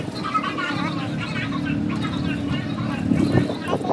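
Indistinct voices talking in the background over a steady low rumble like a nearby vehicle engine.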